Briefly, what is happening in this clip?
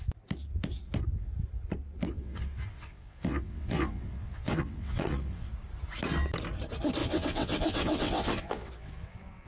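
Hammer blows on steel rod as it is bent into a ring: sharp knocks in spurts.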